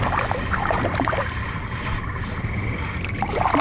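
A small fish being reeled in on a spinning rod and swung up out of the water, with short bursts of splashing and handling noise just after the start and again near the end, over a faint steady high whine.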